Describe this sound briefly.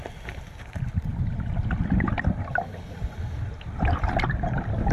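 Underwater sound of a scuba diver breathing through a regulator.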